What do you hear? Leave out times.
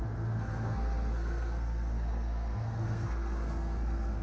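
John Deere X585 garden tractor's engine running steadily under load as it pushes snow with its front blade.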